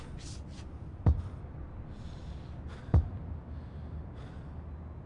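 Hard, gasping breaths and rustling, broken by two loud, sharp thumps about two seconds apart.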